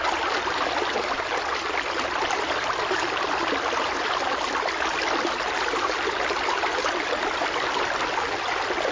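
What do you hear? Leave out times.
Steady rushing water with an even hiss and no clear surges.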